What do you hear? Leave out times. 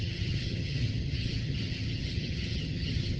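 Evening insect chorus, a steady fast pulsing in the high range, with wind rumbling on the microphone underneath.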